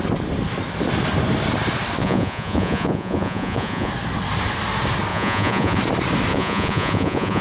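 Loaded Caterpillar 793D mining haul truck driving past under a heaped load, its large V16 diesel engine running with a steady deep drone.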